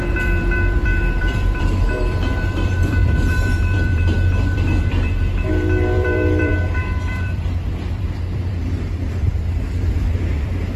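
Grade-crossing warning bell ringing rapidly until it stops about seven and a half seconds in, over a diesel locomotive's low engine rumble. The locomotive's horn sounds one short chord about five and a half seconds in.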